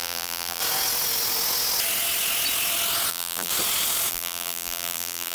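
Handheld angle grinder running steadily against a steel fire-fighting pipe, cutting it to length for welding.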